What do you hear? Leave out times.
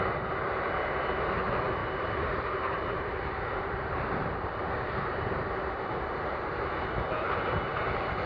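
Airbus Beluga XL's twin Rolls-Royce Trent 700 turbofan engines running steadily, a jet whine of several held tones over a continuous rush.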